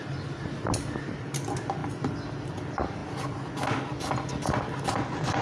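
Kitchen knife slicing peeled tinda (Indian round gourd) on a wooden cutting board: sharp knife taps on the board, a few at first, then coming quicker, about two or three a second, from about three and a half seconds in.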